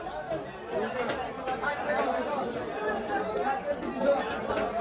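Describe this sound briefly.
Many people talking at once in a busy market crowd, with occasional short sharp knocks of a knife blade striking a wooden chopping block.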